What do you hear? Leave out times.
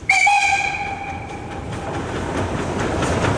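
Narrow-gauge steam locomotive's steam whistle.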